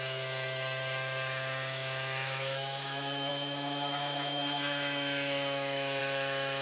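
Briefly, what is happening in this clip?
Electric random-orbit sander running steadily as it sands wood, a continuous motor hum whose pitch shifts slightly a few times.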